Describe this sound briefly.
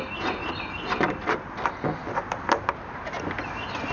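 Small clicks and taps of a hex key and bolts being worked loose from a motorcycle's stock plastic windshield. A bird chirps in two short runs of quick repeated notes in the background.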